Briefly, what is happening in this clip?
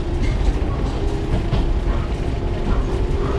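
Running sound inside a 115 series electric multiple unit motor car, MoHa 115-1031: the steady low rumble of the train under way.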